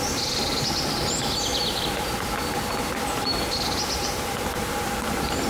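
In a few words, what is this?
songbird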